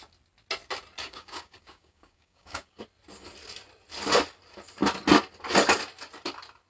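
Fishing-lure packaging rustling and crinkling as it is handled: a string of irregular rustles and scrapes, loudest between about four and six seconds in.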